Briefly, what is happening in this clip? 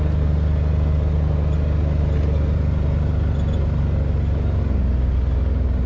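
Polaris Ranger side-by-side utility vehicle running as it drives along, a steady low engine drone.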